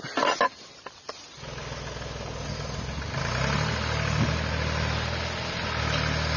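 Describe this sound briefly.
A few short knocks and rustles as an axe is handled among plants.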